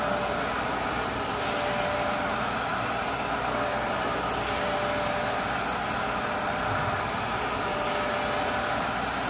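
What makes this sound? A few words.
vacuum cleaner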